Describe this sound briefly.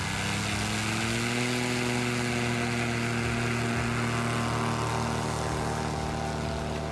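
Carbon Cub's piston engine and propeller at full power for a takeoff run.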